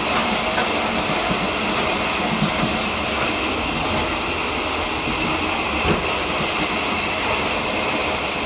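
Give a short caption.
Taiwan Railway blue ordinary-train coaches running, heard at the open gangway between two cars: a steady rumble of wheels and running gear with clatter from the steel gangway floor plates and a few louder knocks.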